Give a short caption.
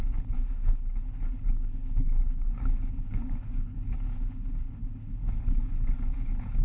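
Car driving on an unsealed dirt road, heard from inside the cabin: a steady low engine drone with heavy tyre and road rumble and frequent small rattles and clicks.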